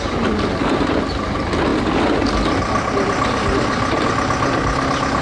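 Truck engine idling, with scattered clattering knocks and, from about halfway in, a steady high pulsing tone.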